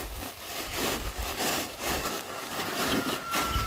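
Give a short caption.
Chickens clucking over a noisy background.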